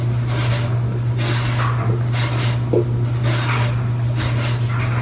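Wooden popsicle stick spreading polishing compound over the blue buffing pad of a disc repair machine: soft, repeated scraping strokes about once a second, with a small click about two and a half seconds in.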